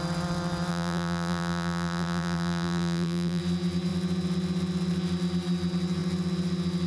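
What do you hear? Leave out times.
Q450 quadcopter's brushless motors and propellers humming steadily, heard up close from the camera mounted on the frame.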